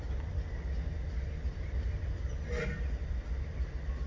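Low, steady rumble of a freight train standing in a rail yard, with one brief faint sound a little under three seconds in.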